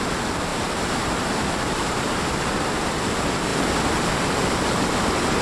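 Muddy floodwater rushing over an overflowing check dam, a steady, dense wash of water noise.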